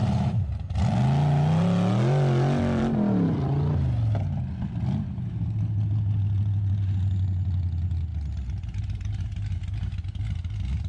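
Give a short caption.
Mud truck's 383 stroker small-block Chevy V8 running loud and revving.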